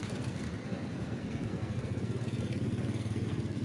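Motorcycle engine idling with a steady, low, rapid throb.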